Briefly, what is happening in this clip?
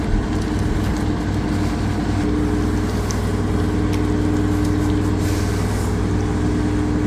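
A steady low mechanical hum with a constant drone a little above it, and a few faint light clicks.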